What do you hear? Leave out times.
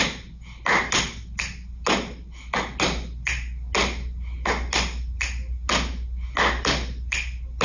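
Body percussion.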